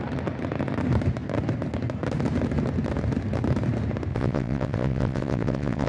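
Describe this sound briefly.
Fireworks going off in a dense, unbroken barrage, many bursts overlapping into a steady rumble with crackle on top.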